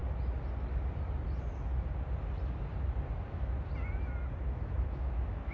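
A low steady rumble, with a short mewing call about four seconds in and a brief rising call near the end.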